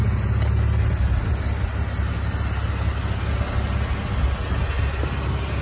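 A 2013 Jeep Wrangler's 3.6-litre V6 idling: a steady low hum.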